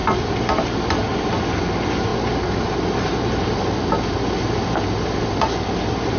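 Beef strips sizzling steadily in a stainless steel skillet while a wooden spoon stirs them, knocking against the pan now and then with short clicks.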